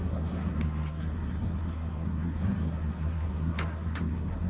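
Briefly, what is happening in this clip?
Boat engine running steadily at idle, a low even hum.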